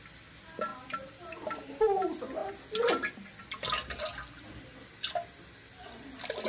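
Water running from a bathroom tap into a sink, a steady hiss with a few clicks and short pitched sounds over it.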